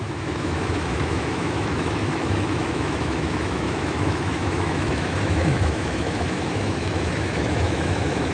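Water pouring and churning into a fish pond, a steady rush.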